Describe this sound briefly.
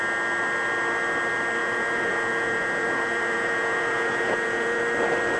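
Radio-controlled model airplane's motor whining steadily, heard from the camera on board, over a rush of air.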